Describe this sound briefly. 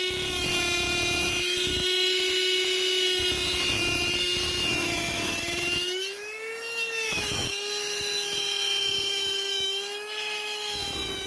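Hand-held trim router running at full speed while cutting circular driver holes in a plywood baffle on a circle-cutting jig. It gives a steady high whine over rough cutting noise.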